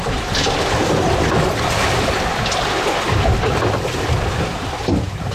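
Wind buffeting the microphone over water sloshing against a fishing boat's hull, with a few brief knocks and clicks.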